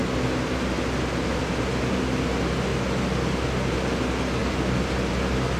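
Steady whir of an air-moving appliance such as a room fan or air-conditioning unit, a constant rushing hiss with a low hum underneath and no change.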